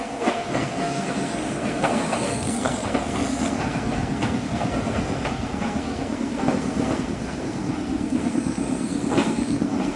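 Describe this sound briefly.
Meitetsu 6000 series two-car electric train running slowly into the station, its wheels clicking over the rail joints.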